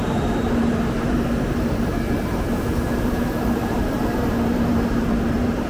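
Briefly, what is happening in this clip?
Shinkansen bullet train rolling slowly along a station platform: a steady rumble and hiss with a steady low hum.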